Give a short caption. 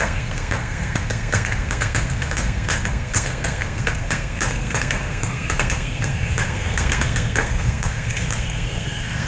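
A cat's claws clicking and tapping against a car tyre and wheel arch as it paws up at them.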